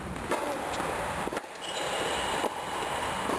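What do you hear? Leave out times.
Tennis rally.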